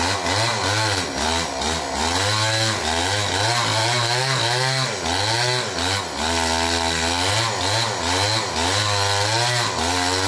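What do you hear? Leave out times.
Two-stroke chainsaw cutting into an oil palm trunk, its engine speed rising and falling constantly as the chain bites under load.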